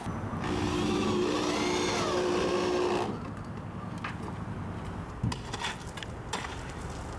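A motor runs loudly for about three seconds, its pitch rising and then falling. It is followed by three knocks about a second apart: a pick mattock striking gravelly soil while digging out a post hole.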